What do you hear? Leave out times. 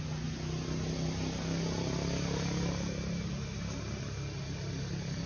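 A motor vehicle's engine running steadily.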